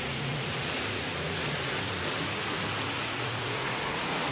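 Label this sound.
pulling tractor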